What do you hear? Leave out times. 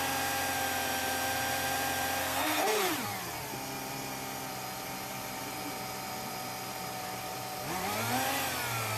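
BMW E36 323i's 2.5-litre straight-six idling steadily as it warms up.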